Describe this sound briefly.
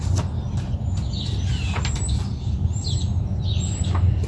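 Wild birds chirping, with many short high calls and quick falling whistles, over a steady low rumble.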